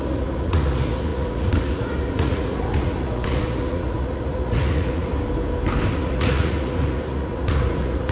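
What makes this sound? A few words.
basketball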